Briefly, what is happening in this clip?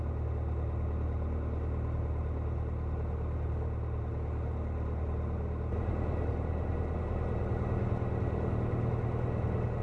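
Piper PA-28 light aircraft's piston engine and propeller idling steadily on the ground, heard from inside the cabin.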